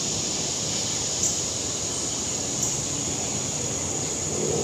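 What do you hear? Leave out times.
Steady, high-pitched insect drone outdoors.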